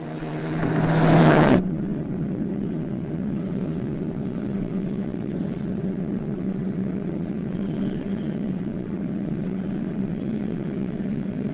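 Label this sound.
car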